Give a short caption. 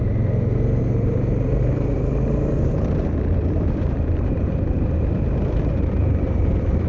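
2018 Honda Africa Twin DCT's parallel-twin engine running at a steady road pace, mixed with wind noise on the microphone. The rumble is loud and steady, with only slight changes in pitch.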